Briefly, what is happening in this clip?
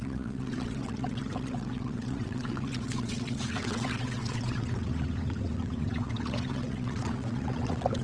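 Bow-mounted electric trolling motor running with a steady low hum, with faint water sounds around the hull.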